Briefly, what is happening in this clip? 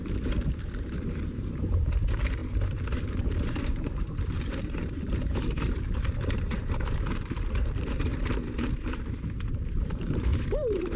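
Mountain bike descending a dirt flow trail at speed: heavy wind buffeting on the camera microphone over the steady rush of knobby tyres on packed dirt, with frequent rattles and knocks as the bike runs over roots and bumps.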